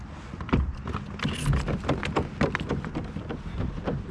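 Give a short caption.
Irregular knocks and clunks on a plastic kayak hull as its pedal drive is switched from reverse to forward.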